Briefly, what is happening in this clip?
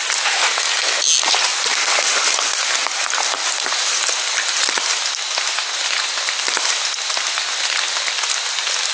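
Rain pattering on leaves and the forest floor: a steady hiss peppered with scattered drop ticks, with a faint steady high tone behind it.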